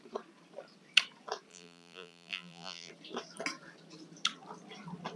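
Close-miked chewing of crunchy shredded green papaya salad: faint, irregular crisp crunches and small wet mouth clicks.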